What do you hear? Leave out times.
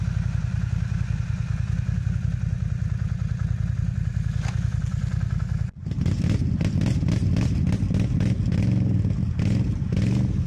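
ATV engine running steadily at low revs.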